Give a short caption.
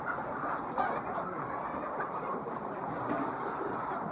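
A large flock of laying hens clucking and calling all at once in a dense, steady din.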